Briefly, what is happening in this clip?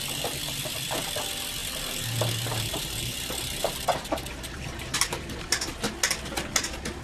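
Bicycle drivetrain turned by hand in a workstand: the chain running over a 9-speed cassette and 1x chainring.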